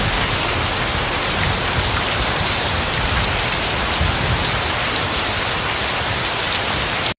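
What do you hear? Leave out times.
Steady, heavy rain hiss.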